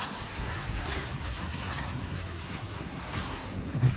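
Wind buffeting the microphone over choppy open water from a boat, a steady rushing noise with a heavy low rumble.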